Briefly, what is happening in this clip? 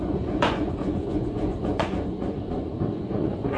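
Sharp plastic clicks as the jar of a Philips Avent baby-food steamer-blender is handled and twisted round on its base.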